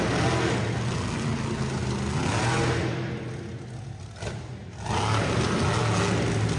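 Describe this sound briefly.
Monster truck engine revving hard in repeated throttle surges that rise and fall.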